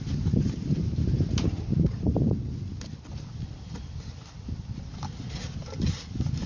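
Hands gripping and thumb-pushing on a plastic bottle's neck, a low irregular rubbing and handling noise with a few sharp clicks, as the soldering-iron weld along the cracked neck is put under force.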